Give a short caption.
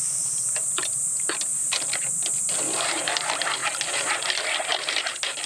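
Spoon clicking against a glass jar as tom yum paste is scooped into a pot.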